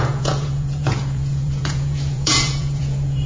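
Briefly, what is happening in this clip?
Steel spoon stirring and scraping a dry, coarse powder mix in a stainless steel bowl, in two main stirring passes with small clinks against the metal.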